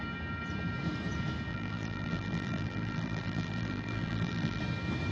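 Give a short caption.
Diesel-hauled KiwiRail freight train approaching: a low rumble that slowly grows louder.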